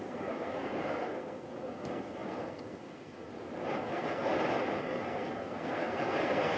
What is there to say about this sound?
Sound effects > Objects / House appliances
gusts on roof window
Gusts of wind on roof window, close up.